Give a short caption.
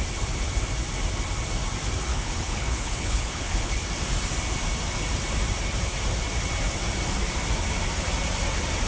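Steady low drone of a ship's engine-room machinery heard inside the engine control room.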